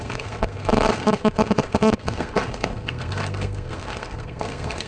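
Plastic courier mailer bag being pulled and torn open by hand: loud crackling and crinkling for about the first two seconds, then softer crinkling.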